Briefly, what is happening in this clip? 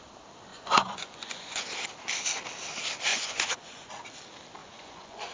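Stiff clear plastic packaging crackling and clicking as it is handled.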